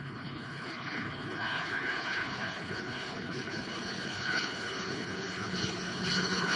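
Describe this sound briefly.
China Airlines Airbus A330-300 on final approach passing low overhead: its twin turbofan engines whine, with high tones gliding slowly down in pitch as it nears.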